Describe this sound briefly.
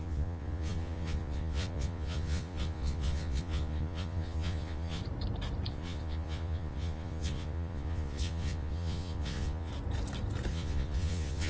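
Close-up eating sounds: coleslaw being chewed and crunched, with many small irregular mouth clicks, and now and then a fork scraping the small plastic cup. A steady low hum runs underneath.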